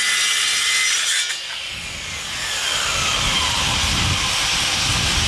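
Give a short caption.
Compact circular saw cutting through a plywood sheet.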